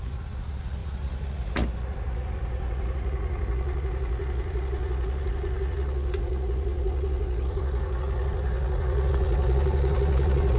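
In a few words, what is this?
car engine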